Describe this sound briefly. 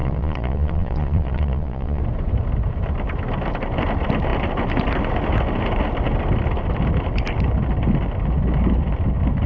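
Rain with gusty wind noise on the microphone during a tornado-producing thunderstorm.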